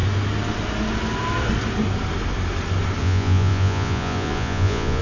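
Scania OmniLink city bus engine running with a steady low hum and rumble, heard from inside the cabin. A faint whine rises slightly near the end.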